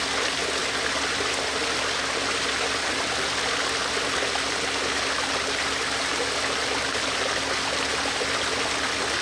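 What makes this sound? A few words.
waterfall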